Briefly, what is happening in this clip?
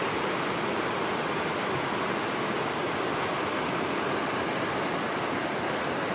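Shallow, rocky river rapids rushing steadily over stones, a continuous even roar of water.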